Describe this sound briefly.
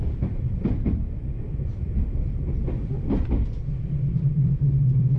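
Meitetsu 1200 series electric train running, heard from inside the passenger car: a steady low rumble with the wheels clacking over rail joints at uneven intervals.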